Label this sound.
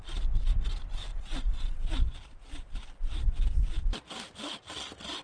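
hand saw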